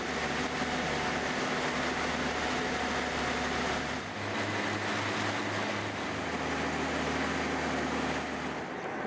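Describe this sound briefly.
Engines of amphibious cars running steadily as they motor through the water.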